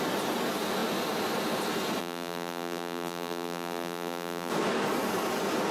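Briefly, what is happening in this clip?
Handkerchief tissue paper machine line running: a loud, steady mechanical clatter of its rollers and folding units.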